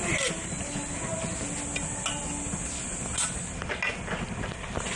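Metal spoon knocking against a large metal pan while spaghetti is stirred, a handful of separate sharp clinks over a low background.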